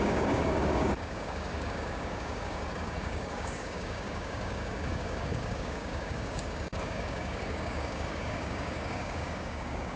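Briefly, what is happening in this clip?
Diesel trains running at a station platform, heard in three cuts. First a BR Class 50 diesel locomotive with its coaches.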